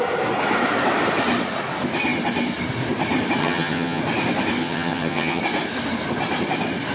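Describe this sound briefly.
Intercity passenger train running through the station at speed close to the platform: a steady loud rumble and rush, with the wheels clattering over the rail joints and a faint high ring coming and going.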